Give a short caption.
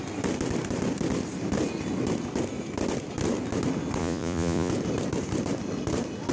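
Fireworks display: shells bursting overhead with crackling effects, a dense, continuous run of rapid, irregular pops and crackles.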